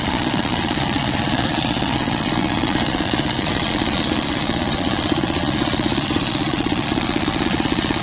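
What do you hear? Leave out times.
Engine-driven homemade circular saw bench running steadily.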